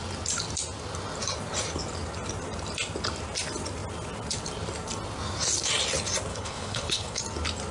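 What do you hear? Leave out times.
Close-miked eating of soft wontons in chili-oil broth: wet chewing with many sharp mouth clicks, and a few longer hissing slurps.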